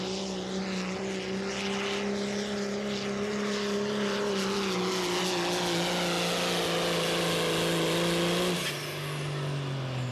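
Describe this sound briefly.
Pulling truck's engine running hard at high, steady revs during a pull, creeping up in pitch.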